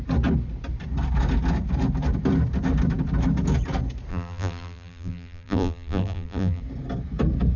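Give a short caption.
Hand work with a screwdriver on a combi boiler's casing.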